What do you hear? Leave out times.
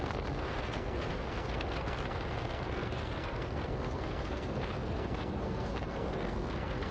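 Sea-Doo 300 personal watercraft's supercharged Rotax three-cylinder engine running at a steady cruising speed, with heavy wind noise buffeting the microphone.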